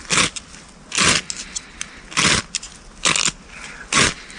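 Ferro rod scraped hard with a steel striker to throw sparks: about six short, sharp scrapes, roughly one a second.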